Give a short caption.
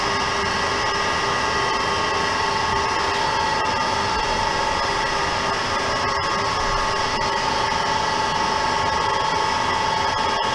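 Metal lathe running steadily, a constant hum and gear whine holding several fixed tones.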